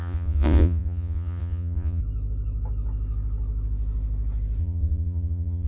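An engine on board running steadily, a low hum that pulses at an even rate, with one loud thump about half a second in.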